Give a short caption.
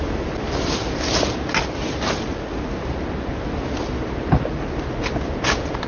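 Scattered sharp clicks and knocks of footsteps over rock and brush, twigs snapping underfoot.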